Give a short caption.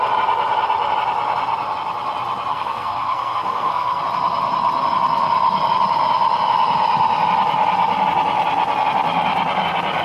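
Model train running past on the layout's track.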